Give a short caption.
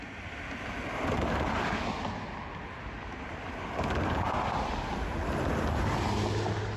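A distant diesel freight train approaching, heard under wind buffeting the microphone.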